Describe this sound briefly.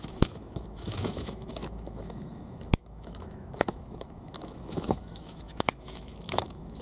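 Hobby knife cutting and trimming soft black plastic from a toy tractor body part, with irregular sharp clicks and cracks as the plastic is cut and worked, and a few brief scraping passes.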